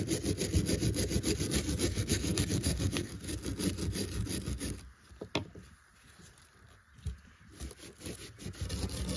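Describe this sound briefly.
Steel wire brush scrubbed in fast, even back-and-forth strokes to take rust off the metal of old grass shears on a wooden table.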